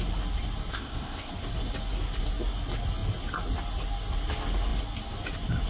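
A person chewing grilled beef steak with the mouth closed, with a few short, sharp wet mouth clicks over a steady low hum.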